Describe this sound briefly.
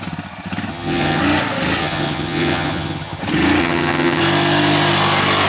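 Yamaha ATV engine pulling away.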